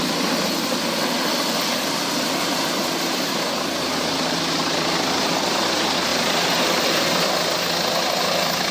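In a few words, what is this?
helicopter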